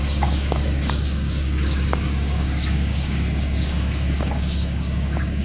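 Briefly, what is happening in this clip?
Dry banana leaves crackling and rustling as two puppies wrestle in them, with scattered faint chirps and a steady low hum underneath.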